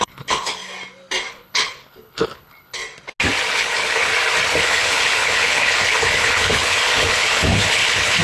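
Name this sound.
frying chicken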